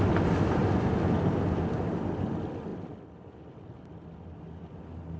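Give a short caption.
A road vehicle driving past.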